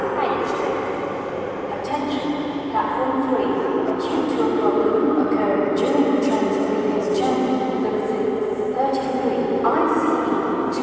Schaerbeek, Belgium - Announcements melting in the main station at Brussels North
The huge vaulted ceiling in Brussels North resonates with all the announcements, and they melt in a way that reverberates the whole space.
Région de Bruxelles-Capitale - Brussels Hoofdstedelijk Gewest, België - Belgique - Belgien, European Union, 19 June 2013, 18:20